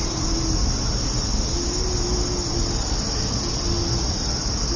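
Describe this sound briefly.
Steady chorus of summer cicadas, a continuous high buzzing drone.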